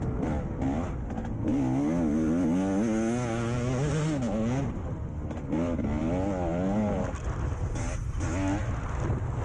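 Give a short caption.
TM 300 two-stroke motocross bike ridden hard, its engine revving up and down over and over as the throttle is opened and shut.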